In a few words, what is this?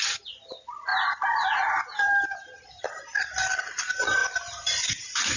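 rooster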